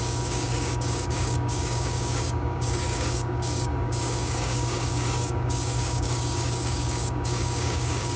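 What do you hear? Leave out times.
Spray gun hissing as it lays 2K urethane clearcoat onto a painted diecast car body in repeated passes, the hiss broken by many short pauses between passes.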